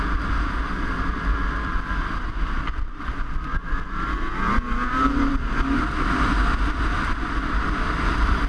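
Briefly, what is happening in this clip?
Snowmobile engine running under way on the trail.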